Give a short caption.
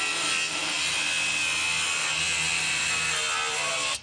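Cut-off wheel grinding through a steel strip: a steady high whine over a gritty hiss.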